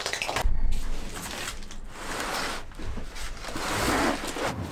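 A large flat cardboard box being handled on a rug: a thump about a second in, then cardboard scraping and rustling as the packed contents are slid out of the box.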